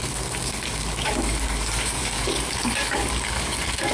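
Chopped onions, chillies and mustard and cumin seeds sizzling in hot oil in a stainless steel kadai: the tempering for sambar. A steel spoon stirs through them, scraping the pan a few times.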